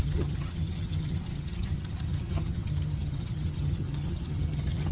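Chopped green chillies frying in oil in a pan on a gas stove, a faint sizzle over a steady low rumble.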